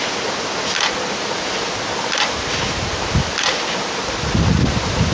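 Four short, sharp clicks, about one every second and a half, over faint background hiss, with a low wind rumble on the microphone near the end.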